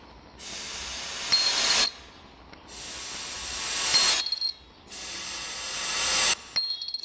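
A one-euro coin dropped into a pewter beaker three times, each drop a short high metallic clink followed by a brief rattle as the coin settles. A hiss swells up again and again and cuts off abruptly, once before each clink.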